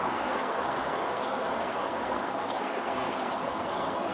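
Steady outdoor background noise, with a few faint, short high chirps, most likely small birds.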